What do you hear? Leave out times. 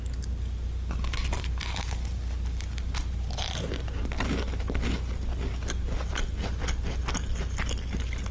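Close-up biting and chewing of a crisp chocolate wafer-cookie sandwich (Roppongi Palette): a continuous run of small crunches and crackles, with a few louder bites. A steady low hum runs underneath.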